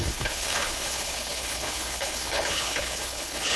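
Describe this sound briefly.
Flatbreads frying on an oiled flat steel griddle: a steady sizzle and hiss, with scattered sharp clicks and knocks. A steady low hum runs underneath.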